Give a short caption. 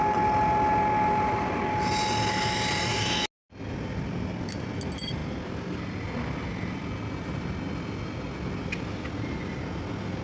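Metal lathe running with a steady whine while a cutting tool turns down a metal bar, with a few short hissing bursts of cutting.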